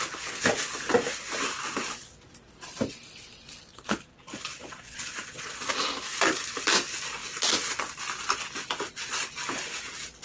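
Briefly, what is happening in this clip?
Plastic bubble wrap crinkling and tearing as it is pulled off a box by hand, in two spells of rustling with sharp snaps and a short lull between.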